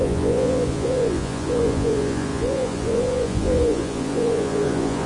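A dove cooing in a quick run of short, rounded notes, about two a second.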